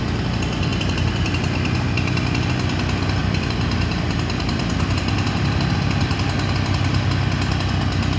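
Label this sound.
chainsaw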